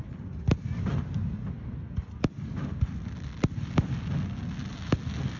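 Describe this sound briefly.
Aerial fireworks going off in a rapid run of sharp bangs over a steady low rumble.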